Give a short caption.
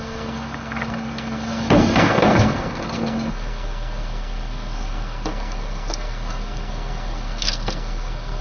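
Garbage truck's hydraulic packer blade running through its compacting cycle: a steady machine hum.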